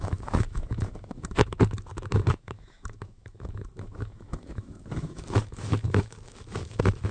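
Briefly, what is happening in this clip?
Fingertips scratching and rubbing directly on a microphone's perforated grille: dense scratchy strokes over a deep handling rumble.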